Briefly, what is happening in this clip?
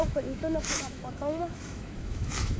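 People's voices talking, without clear words, over wind rumbling on the microphone.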